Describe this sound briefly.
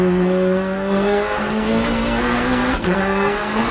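Racing car engine heard from inside the cockpit at high revs, its pitch climbing through each gear and dropping sharply at the shifts and under braking, over and over through the run, with a few short sharp cracks.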